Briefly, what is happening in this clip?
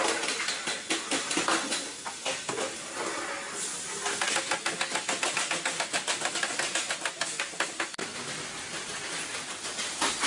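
Hand hammers striking the sheet-metal body shells of auto rickshaws in a rapid run of blows, with short pauses between bursts.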